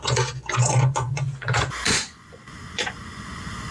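Gas stove burner being lit under a saucepan: the spark igniter ticks rapidly for about two seconds, the flame catches with a short low whump, and then the burner hisses steadily.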